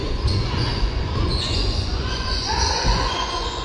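A basketball being dribbled on a gym's wooden floor, the bounces echoing in a large hall, with players' voices calling out.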